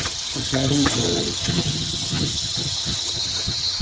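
Footsteps and handling knocks while walking over loose rock, with a brief voice sound about a second in, over a steady high hiss.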